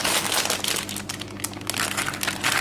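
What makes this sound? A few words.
crinkling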